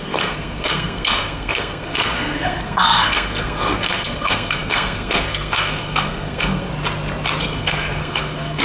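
Wet, sharp clicks and squelches, irregular at about one or two a second, as a raw sea anemone is sucked at and then pulled apart by hand, with one wetter, noisier squelch about three seconds in. A brief hum of the eater's voice comes just at the start.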